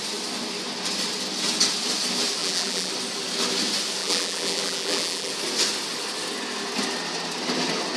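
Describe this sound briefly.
Electric motor-driven maize sheller running, a steady mechanical clatter with irregular sharp rattles and clicks as corn cobs are fed through and stripped of their kernels.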